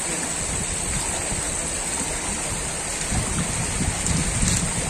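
Steady rush of a fast-flowing river with wind buffeting the microphone, the gusts growing stronger a little past halfway.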